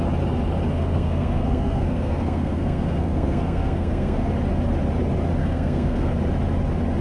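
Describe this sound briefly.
Apollo Fox ultralight aircraft's piston engine and propeller droning steadily in level cruise, heard from inside the cockpit.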